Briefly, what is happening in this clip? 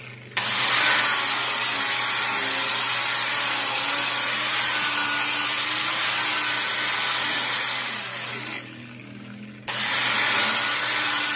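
Angle grinder disc grinding the rebuilt steel teeth of a differential pinion gear: a steady grinding noise with a motor whine in it, running in four long stretches that each start and stop abruptly.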